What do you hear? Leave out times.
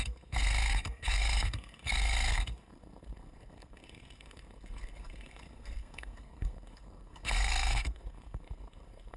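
KWA M4 airsoft rifle firing short, rapid full-auto bursts, about eleven in all.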